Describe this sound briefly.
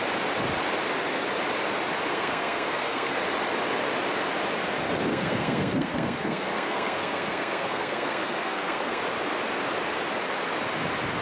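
Ocean surf washing steadily on the shore, with wind buffeting the microphone in several short low gusts.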